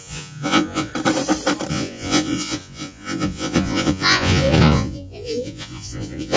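A small stick stirring and tapping in a plastic bottle cap full of glue and toothpaste, making a quick irregular run of light clicks and scrapes.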